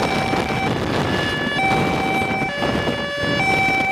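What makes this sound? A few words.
siren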